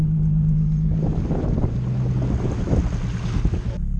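Nissan 350Z's V6 engine running steadily while driving, its pitch dropping slightly about two seconds in. From about a second in, wind buffets the microphone through an open window, and the gusting stops abruptly near the end.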